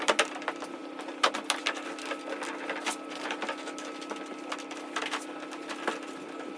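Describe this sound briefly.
Scattered light knocks and clicks from metal sheet being handled and pressed over a wooden roll, a few of them louder, over a steady low hum.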